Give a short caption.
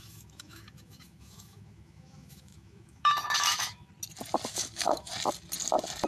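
Fried chana dal, garlic, chillies and curry leaves being pounded to a chutney in a granite stone mortar.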